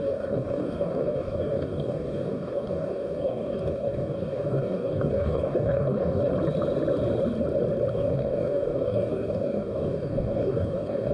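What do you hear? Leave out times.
Steady underwater bubbling and rush of air escaping from surface-fed sea-walking helmets, heard underwater.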